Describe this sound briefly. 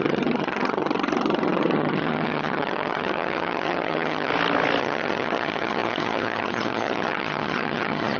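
Mil Mi-35 Hind attack helicopter in flight: a steady rotor chop over turbine noise.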